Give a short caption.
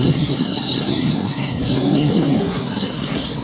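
A bay paint mare loping on soft arena sand: a continuous run of dull, muffled hoofbeats.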